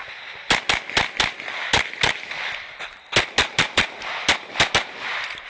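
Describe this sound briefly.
Rapid pistol fire from a race pistol with a red-dot sight.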